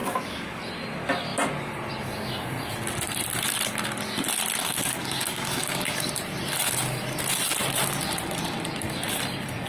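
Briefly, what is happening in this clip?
Clear plastic packaging bag crinkling and rustling as it is handled, a mudguard kit with nylon cable ties inside.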